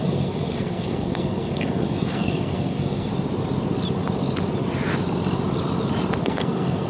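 Steady low background noise with a few faint clicks, the loudest a quick pair near the end.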